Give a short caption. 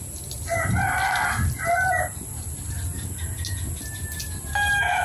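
Rooster crowing.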